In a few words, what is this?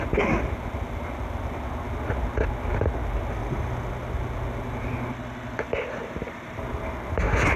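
handling noise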